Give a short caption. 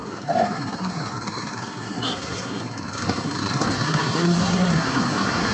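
Street traffic heard from an open cycle rickshaw.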